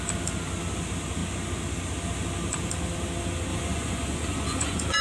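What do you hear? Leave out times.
Steady low hum of an idling diesel engine.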